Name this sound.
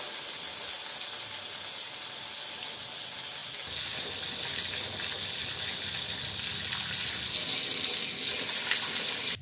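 water spray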